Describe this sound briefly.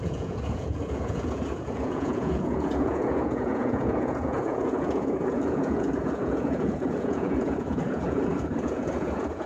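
Ryko Voyager II rollover car wash scrubbing the car with its spinning brushes and water spray, heard from inside the car: a loud, steady rumbling swish that starts abruptly and grows louder later on.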